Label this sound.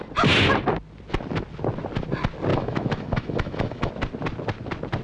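sound effects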